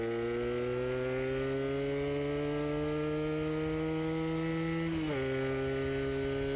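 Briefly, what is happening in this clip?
A Puch MS50 moped's 70 cc two-stroke engine pulls away under load.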